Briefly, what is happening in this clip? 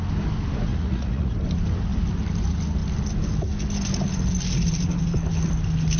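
Wind rumbling on the microphone over a steady motor drone.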